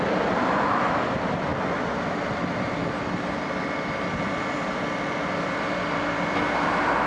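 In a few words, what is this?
asphalt paver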